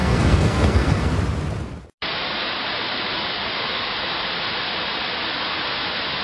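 Muddy floodwater rushing and churning, loud and deep. After a sudden cut about one and a half seconds in, it gives way to the steady, even rush of water pouring from a dam's open spillway gates.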